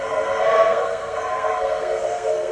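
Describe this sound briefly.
Locomotive whistle blowing for a road crossing.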